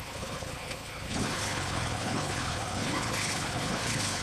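Stock Harley-Davidson Sport Glide's Milwaukee-Eight 107 V-twin running through its stock exhaust. It idles at first, then is revved in a series of throttle blips from about a second in.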